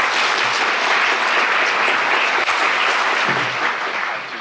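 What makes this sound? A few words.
applause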